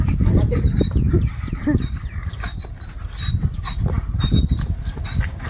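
A frightened dog crying out as it scrambles on dirt ground, set upon by a swinging stuffed tiger toy.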